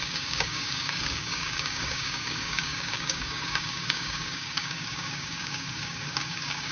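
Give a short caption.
Sausages and chopped vegetables sizzling in a frying pan as they are stirred with chopsticks.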